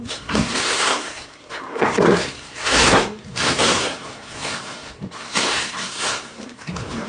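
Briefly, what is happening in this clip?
A clear plastic bag crinkling and rustling as it is pulled off a metal rack-mount computer case, in a run of irregular swishes.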